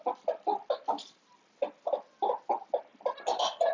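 Chickens clucking in quick short notes while eating, several a second, with a brief pause about a second in and a faster run of clucks near the end.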